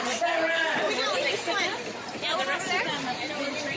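People talking close by, several voices overlapping in chatter, loudest in the first couple of seconds.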